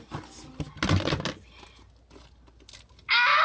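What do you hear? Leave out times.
Soft squishing and crinkling as slime is worked in the hands and in its clear plastic bag.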